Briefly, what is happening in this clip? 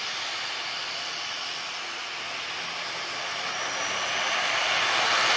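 ATR 72-500 twin turboprop engines and propellers running up to takeoff power.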